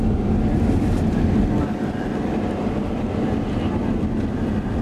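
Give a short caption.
Car driving, heard from inside the cabin: a steady rumble of engine and road noise with a faint steady hum.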